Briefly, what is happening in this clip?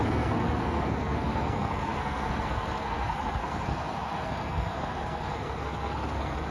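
Diesel engine of an International 8600 day cab tractor idling steadily, a low continuous rumble that grows and fades slightly in level.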